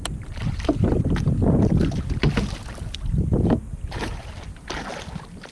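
Water sloshing against a plastic kayak hull and wind buffeting the microphone, in irregular low surges, with scattered sharp knocks.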